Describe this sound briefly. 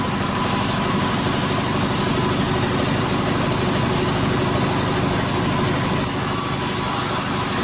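Large band sawmill running steadily, its blade cutting lengthwise through a teak log over the steady hum of the machine's motor.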